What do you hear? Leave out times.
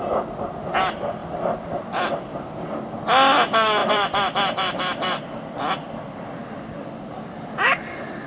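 Duck call blown loudly: a couple of single quacks.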